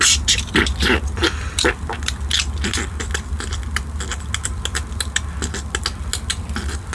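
Small plastic Lego bricks clicking and clattering in the hands as they are handled and snapped together, a quick irregular run of little clicks.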